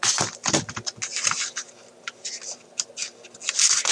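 Paper rustling and light clicks as a picture book is handled and its page turned, in irregular bursts that come just after the start and again, loudest, near the end.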